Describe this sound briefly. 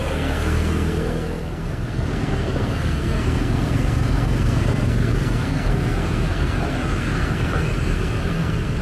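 Street traffic.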